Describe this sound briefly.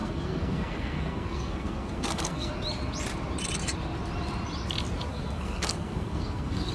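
Small birds chirping in short, repeated calls over a steady low background hum, with a few sharp clicks.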